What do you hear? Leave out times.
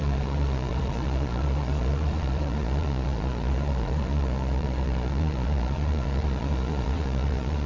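Cabin sound of a Class 150 Sprinter diesel multiple unit running at speed: a steady low drone from its underfloor diesel engines over the rumble of wheels on the rails.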